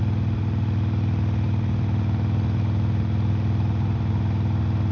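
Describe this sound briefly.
2020 Harley-Davidson Forty-Eight's air-cooled 1200 cc Evolution V-twin running through Khrome Werks slip-on mufflers while cruising.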